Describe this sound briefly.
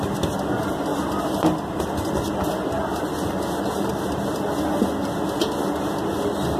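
Hands pressing and flattening bread dough on a floured stone countertop: a quiet steady hiss with a few faint taps.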